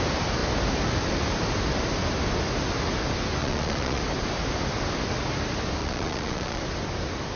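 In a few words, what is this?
waterfall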